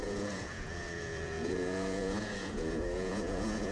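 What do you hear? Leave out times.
Yamaha two-stroke dirt bike engine revving hard while riding at speed, its pitch climbing and dropping again and again as the rider works the throttle and shifts.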